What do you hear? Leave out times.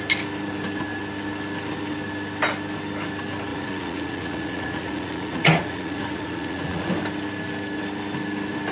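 Electric stand mixer motor running steadily with a constant hum, beating soft margarine, oil and sugar in a stainless steel bowl.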